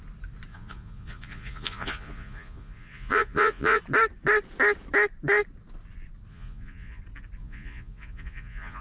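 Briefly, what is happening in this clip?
Mallard duck call blown by a hunter to draw in approaching ducks.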